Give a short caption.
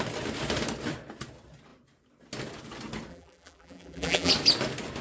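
Lovebirds flapping their wings inside a wire cage as a hand reaches in to catch a young lovebird, with two brief lulls.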